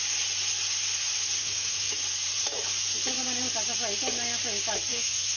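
Chicken pieces sizzling as they fry in hot oil in an aluminium wok, stirred with a slotted metal spatula. A person's voice comes in over the sizzle about halfway through.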